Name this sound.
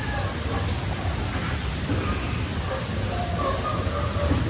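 bird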